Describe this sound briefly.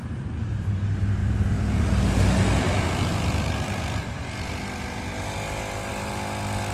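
Small engine of a rebuilt Mini40 mini dirt bike running on a test ride.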